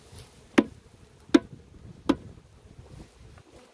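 Three sharp wooden knocks, evenly spaced about three-quarters of a second apart: a wooden beehive frame being rapped against the hive box to shake the honeybees off it.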